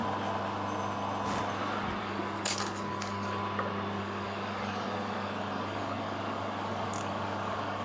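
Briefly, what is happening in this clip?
Steady low workshop machinery hum.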